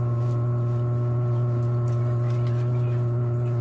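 A loud, steady low hum with several fainter constant tones above it, unchanging throughout, like a motor or electrical hum.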